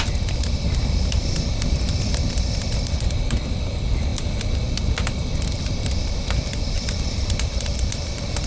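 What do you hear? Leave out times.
Crickets chirring steadily, with scattered sharp clicks of small metal camp utensils being handled.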